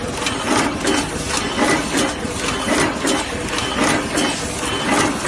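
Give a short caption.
EW-21C automatic two-wire crimping machine running.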